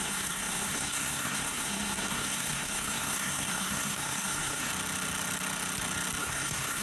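Homemade LEGO Technic two-stroke combustion engine running under spark ignition, firing on every revolution in a steady mechanical clatter, with a few sharper knocks near the end.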